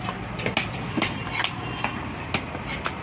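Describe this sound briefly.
Large knife chopping fish on a wooden log block.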